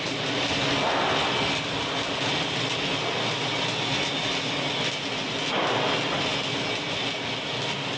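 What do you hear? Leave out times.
Electric arc welding on a lap joint.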